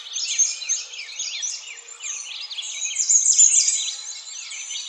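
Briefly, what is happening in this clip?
A chorus of many small birds chirping and singing, dense, steady and high-pitched.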